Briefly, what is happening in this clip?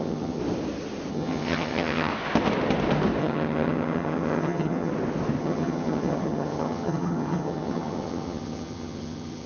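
Thunder rolling over steady heavy rain in a thunderstorm.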